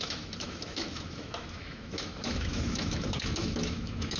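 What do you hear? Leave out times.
Hailstones striking hard surfaces in a rapid, irregular patter of clicks and knocks over a low rush of downburst wind.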